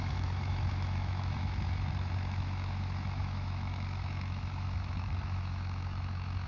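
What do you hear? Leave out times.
Farmtrac 60 T20 PowerMax 55 HP diesel tractor engine running steadily under load while pulling a 13-tine tiller through sandy soil. It grows slightly fainter as the tractor moves away.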